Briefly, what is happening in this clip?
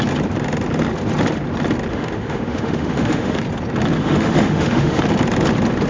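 Toyota vehicle driving on a rough dirt road: engine and road noise with frequent small knocks.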